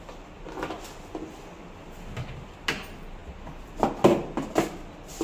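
Overhead kitchen cabinet being opened and things handled on its shelf: a scatter of short knocks and clatters, the loudest about four seconds in.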